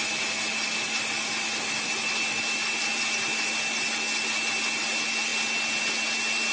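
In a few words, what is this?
blender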